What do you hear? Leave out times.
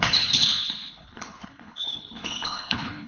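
Badminton rally: rackets striking the shuttlecock in sharp cracks, with sport shoes squeaking on the hall floor and the hits echoing in the large sports hall.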